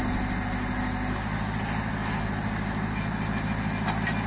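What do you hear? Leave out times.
Case backhoe loader's diesel engine running steadily under digging load.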